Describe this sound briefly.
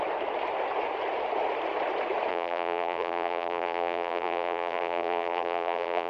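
Small shallow stream flowing over stones: a steady, even rush and burble of running water.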